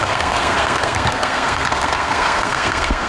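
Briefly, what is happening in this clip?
Model railway train, the Hogwarts Castle locomotive hauling maroon coaches, running along the track with its wheels clattering on the rails. In the later part it swells and fades as the train passes, with a low rumble underneath.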